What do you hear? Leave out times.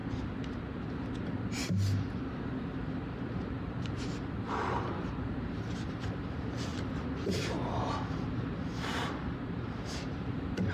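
Three dull thumps from a gymnast moving about a pommel horse.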